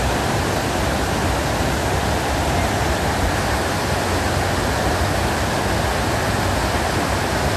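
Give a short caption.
The Liri river's great waterfall: a steady rush of water pouring over the falls.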